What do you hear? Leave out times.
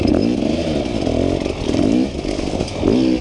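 Dirt bike engine revving up and dropping back over and over as it is ridden hard along a trail.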